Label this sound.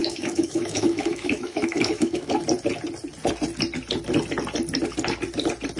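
laundry paste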